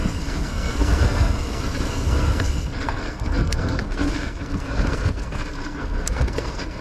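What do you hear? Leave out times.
Mountain bike being ridden along a dirt singletrack, heard from a camera on the bike or rider: tyres rolling over the trail with constant rattles and knocks from the bike over bumps and roots.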